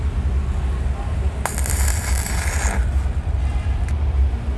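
Stick (arc) welder tack-welding a nut onto a motorcycle's steel double stand: the arc runs for about a second and a half, starting about one and a half seconds in.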